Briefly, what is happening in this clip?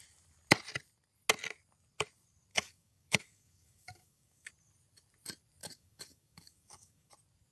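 A short wooden-handled hand hoe chopping into stony soil.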